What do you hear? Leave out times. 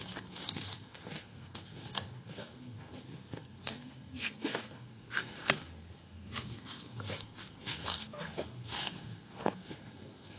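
Bark being scraped and pried off an old wooden plank with a large knife: irregular scrapes, cracks and tearing as strips of bark come away from the wood.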